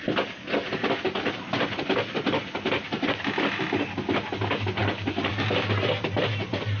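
German Shorthaired Pointer panting hard with its mouth open: a fast, uneven run of short breathy huffs.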